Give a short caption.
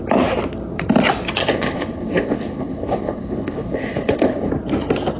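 Wooden craft-kit pieces being handled and pushed into place: scattered light clicks and knocks with some rubbing.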